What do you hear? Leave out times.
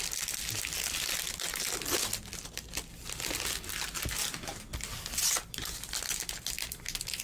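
Trading-card pack wrappers crinkling and tearing open, mixed with the light clicking of a stack of cards being handled and flipped through.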